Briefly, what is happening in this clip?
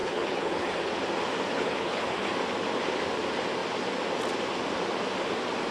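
MQ-8C Fire Scout unmanned helicopter in flight: steady turbine and rotor noise.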